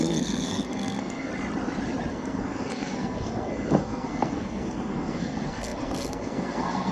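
Steady wind and water noise on a small boat on a choppy sea, with a couple of faint clicks.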